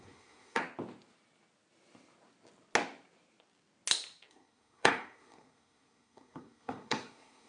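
Nike Air Max 2013 sneakers set down and stamped on a wooden floor: a series of separate knocks and taps, the three loudest in the middle about a second apart.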